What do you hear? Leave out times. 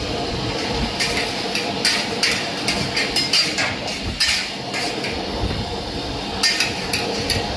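Metal spatula clanking and scraping against a wok in quick, irregular strikes during stir-frying, over the steady roar of a high-flame gas wok burner.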